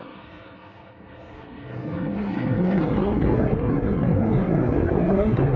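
Rocket engines at liftoff: a rumble that swells about one and a half seconds in into a loud, steady roar with crackle.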